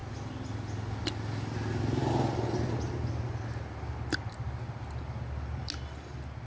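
Low rumble of a passing motor vehicle, swelling about two seconds in and easing off. A few sharp clicks come through it as brittle tamarind shell is cracked and peeled by hand.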